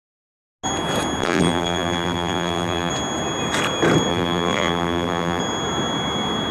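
Silence for about the first second, then a steady hiss with a thin, high-pitched steady whine. Over it come a loud sharp knock about one and a half seconds in and a few fainter clicks around four to five seconds in.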